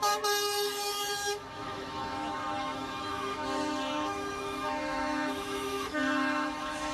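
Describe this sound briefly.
Lorry air horns sounding, several at once in overlapping chords, with long held notes broken by runs of quick toots.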